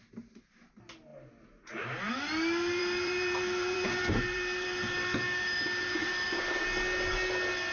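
Stanley wet/dry shop vacuum switched on about one and a half seconds in: its motor whine rises over about a second, then runs at a steady pitch. A few knocks of the hose and nozzle sound over it. Before it starts, there are light handling clicks and knocks.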